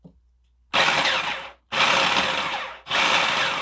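Food processor pulsing: three motor bursts of about a second each, starting about a second in, with short breaks between them, cutting butter into flour, coconut sugar and spices to make crumbs.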